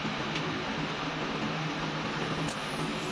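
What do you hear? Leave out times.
Steady running noise of factory machinery, an even hiss over a constant low hum.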